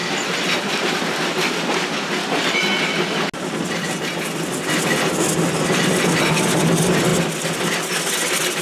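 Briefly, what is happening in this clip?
Ride noise inside an open wooden passenger car of a narrow-gauge train: steady clickety-clack of the wheels over rail joints and rattling of the car.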